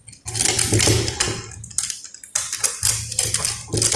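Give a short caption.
Fingers working a bare copper wire around the brass terminal screws of plastic switches.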